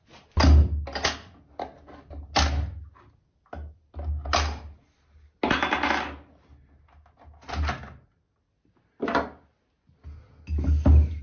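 Top cover of a Husqvarna 435 X-Torq chainsaw being unscrewed and lifted off on a wooden workbench: a string of about seven separate knocks and clicks of tool, plastic and wood, a second or two apart, with a brief metallic ring about five seconds in.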